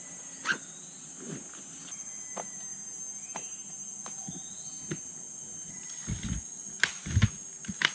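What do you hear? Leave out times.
Knocks and rattles of an iRG Campers rooftop tent being unpacked on a car roof.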